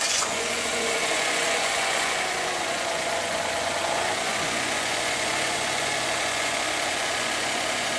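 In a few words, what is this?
car engine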